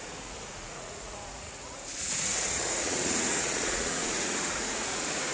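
Sea surf breaking and washing up a pebble beach, a steady hiss that swells suddenly about two seconds in as a wave comes ashore.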